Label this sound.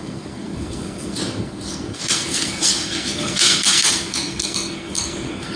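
pet carrier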